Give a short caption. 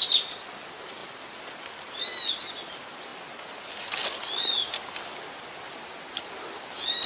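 A steady high-pitched insect drone.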